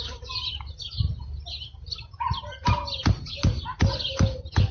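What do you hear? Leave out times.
Birds chirping steadily in rapid high notes, over short knocks and scrapes of stone blocks being handled and set in a wall.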